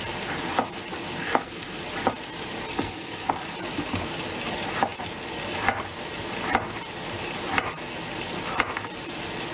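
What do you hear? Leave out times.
Chef's knife cutting an English cucumber into strips on a wooden cutting board.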